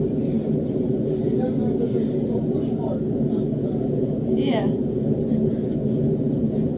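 A steady low room hum with a brief, high gliding squeal from a baby about four and a half seconds in.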